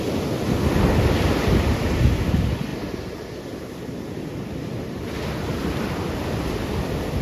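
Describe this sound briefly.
Ocean surf breaking and washing up a sandy beach: a continuous wash of water.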